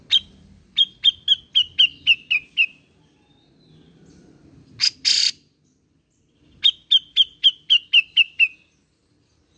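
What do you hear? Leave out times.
A cucak jenggot (grey-cheeked bulbul) singing in repeated phrases of quick, clear notes. Several of the phrases slide down in pitch, and there are short pauses between them.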